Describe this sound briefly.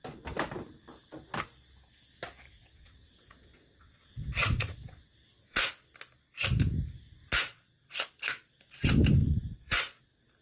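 Plastic toy dart blasters being handled and worked: irregular sharp plastic clicks and clacks, some with duller knocks, spaced out with short quiet gaps.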